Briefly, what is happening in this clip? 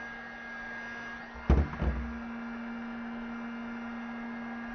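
Electric heat gun running on its higher heat setting, a steady blowing hiss with a thin whine, softening 3D-printed PLA filament hair.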